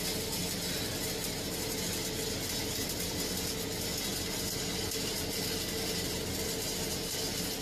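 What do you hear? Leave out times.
Stick welding arc crackling steadily as a bead is run on a steel pipe test coupon, over a steady machine hum.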